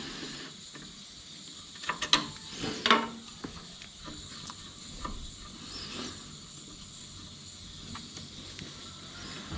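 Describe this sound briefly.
Metal clicks and clinks of hand tools working on metal parts.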